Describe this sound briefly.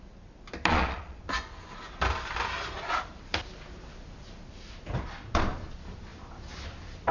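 Irregular clicks, knocks and clatters as lids are pressed onto glass food-storage containers and the containers are set into a stainless steel tray, some with a short rustling hiss.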